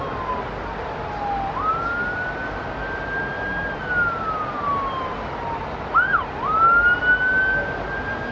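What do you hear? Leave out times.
Emergency vehicle siren sounding a slow wail: each cycle rises quickly, holds at the top.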